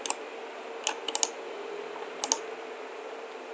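Scattered clicks of a computer keyboard and mouse, about half a dozen in small clusters, over a faint steady hum.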